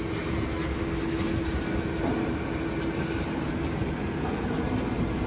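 Large electric drum wood chipper running, a steady mechanical rumble with a hum that shifts about two seconds in.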